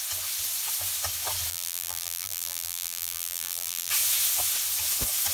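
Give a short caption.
Strips of prickly pear cactus pad (nopales) sizzling in oil over high heat, stirred with a utensil that clicks and scrapes against the pan now and then. The high heat is drying off the leftover mucilage from the pads.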